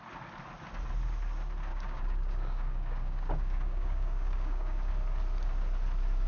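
Low, steady rumble of a car heard from inside the cabin, coming in about half a second in and growing louder about one and a half seconds in.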